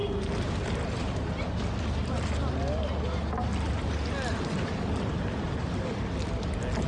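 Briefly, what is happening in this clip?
Grand Canal water ambience: water lapping and sloshing as a gondola is rowed past close by, under a low boat-engine rumble and distant voices.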